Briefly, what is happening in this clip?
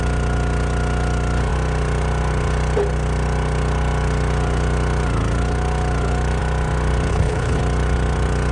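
Countyline 25-ton log splitter's small gas engine running steadily at speed.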